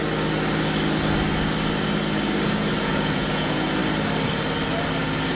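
A motor running at a steady speed: a constant low hum with a fixed pitch, fading in at the start.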